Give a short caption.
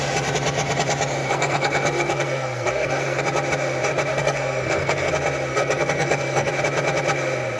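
Car engine idling, heard right at its single exhaust tip: a steady, loud exhaust note with a fast, even pulse and no revving.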